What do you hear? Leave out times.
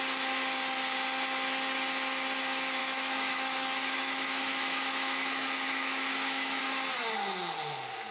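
Electric blender's grinding jar running steadily at full speed, milling dry whole spices and herbs into powder.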